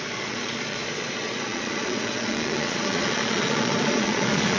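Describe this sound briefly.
KiwiRail DL-class diesel-electric locomotive hauling a container freight train, its diesel engine running with a steady low drone that grows louder as the train approaches and draws alongside.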